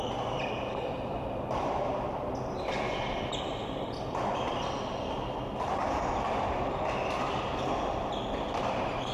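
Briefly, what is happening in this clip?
Sports shoes squeaking on an indoor court floor during doubles play: short, high squeals again and again, over the steady hubbub of a large hall.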